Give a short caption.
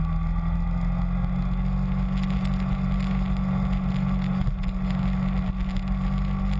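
Kawasaki Ninja 250's parallel-twin engine running while riding.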